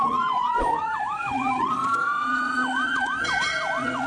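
Police car siren sounding loud, with a slow wail gliding down and then back up while a fast yelp repeats about three times a second on top of it.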